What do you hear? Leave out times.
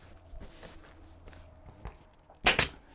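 Pneumatic upholstery staple gun firing staples through the cover into the wooden seat frame, sharp shots in two groups.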